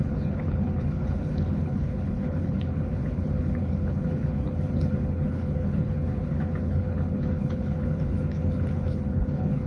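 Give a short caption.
A cat eating chopped carrot mixed with bonito flakes from a ceramic bowl: soft chewing with faint small clicks. A steady low hum runs underneath.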